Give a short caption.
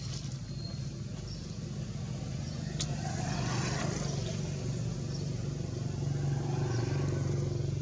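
A steady, loud low drone like an engine running.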